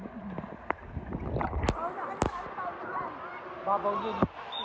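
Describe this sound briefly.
Voices talking in the background, with several sharp knocks and clicks and a few low thumps scattered through.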